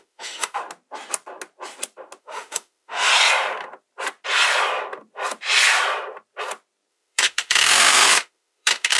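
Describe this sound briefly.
Small magnetic balls clicking and rasping against one another as strips of them are set down and pressed into a mat of balls, in a run of short bursts.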